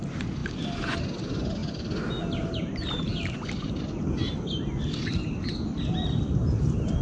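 Small birds chirping in short scattered calls over a steady low background rumble. Near the end, a cast net is thrown and lands spread across the water with a loud splash.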